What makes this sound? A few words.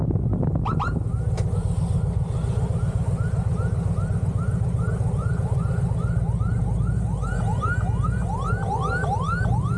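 siren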